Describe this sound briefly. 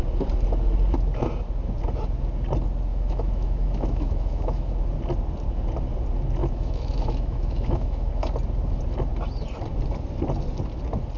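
Jeep Wrangler JK driving slowly over a rough, wet dirt trail, heard from inside the cab: a steady low engine and road rumble with frequent creaks, knocks and rattles from the body and suspension.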